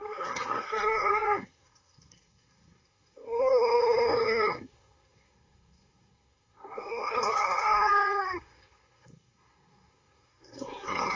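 A cat gives four long, drawn-out meows, evenly spaced about two seconds apart, each holding a fairly steady pitch.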